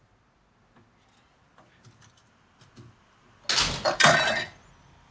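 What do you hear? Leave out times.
Glassware and dishes handled at a kitchen sink: scattered light clinks and taps.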